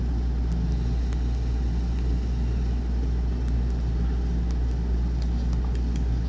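A steady low hum and rumble of background noise, with a few faint clicks scattered through it.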